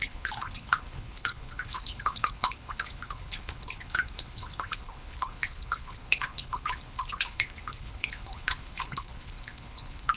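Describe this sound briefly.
Water of a shrine's temizuya purification basin dripping and splashing, many quick irregular drops, over a steady low rumble.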